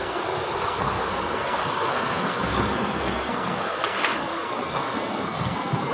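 Steamboat hotpot boiling on its burner, a steady rushing hiss, with a ladle clinking once against the steel pot about three and a half seconds in.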